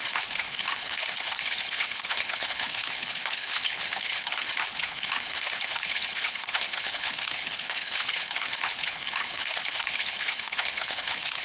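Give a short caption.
Fire crackling: a steady hiss thick with small sharp pops and snaps.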